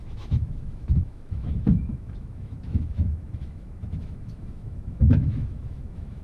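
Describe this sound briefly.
Gusty wind buffeting the microphone, with a few short knocks and clicks.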